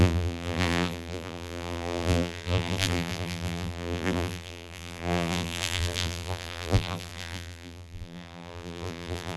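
Footsteps crunching and scraping over loose rock, with stones clinking and knocking together underfoot at an irregular pace.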